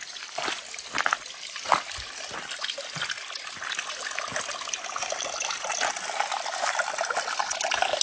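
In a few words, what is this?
water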